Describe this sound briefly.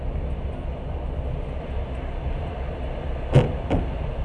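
Passenger train running, heard from inside the carriage.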